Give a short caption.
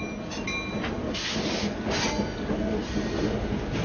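Freight train boxcars rolling past close by: a steady rumble of steel wheels on the rails with clatter and short bursts of high wheel squeal.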